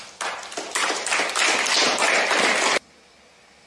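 Snooker audience applauding a safety shot. Dense clapping that stops abruptly about three seconds in, leaving faint hiss.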